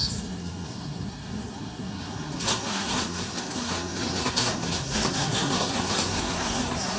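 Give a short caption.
Steady rumble of road traffic passing the open shop front.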